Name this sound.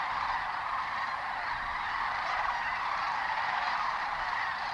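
bird flock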